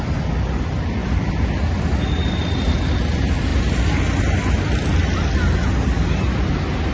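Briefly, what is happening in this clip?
Steady low rumble of road traffic mixed with wind buffeting the microphone.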